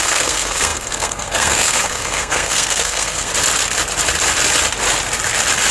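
Thin white plastic shopping bag crinkling and rustling as hands open it and pull out a plastic-wrapped pack of tissues: a continuous, irregular crackle.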